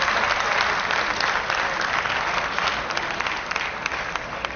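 Audience applauding, a dense patter of clapping that dies away gradually over the last couple of seconds.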